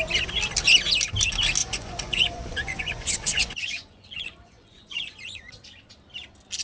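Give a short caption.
Pet budgerigars chirping and chattering in quick, irregular chirps.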